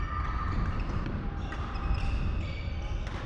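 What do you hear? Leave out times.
Badminton rally sounds in a reverberant sports hall: a string of sharp, irregularly spaced racket hits on the shuttlecock, mixed with short squeaks of court shoes on the floor.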